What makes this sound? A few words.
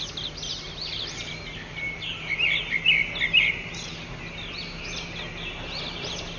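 birds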